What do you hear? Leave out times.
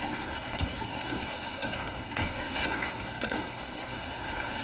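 Metal spoon stirring sprouted mung beans in a stainless steel pot, with a few sharp clinks of the spoon against the pot, over a steady sizzle from the hot pot.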